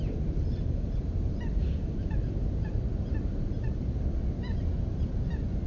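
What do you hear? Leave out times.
Steady low rumble like wind on the microphone.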